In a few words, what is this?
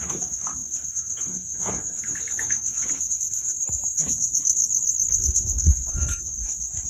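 cricket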